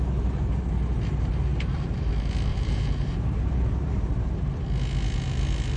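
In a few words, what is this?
airboat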